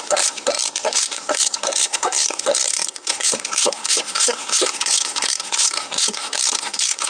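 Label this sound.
ratchet wrench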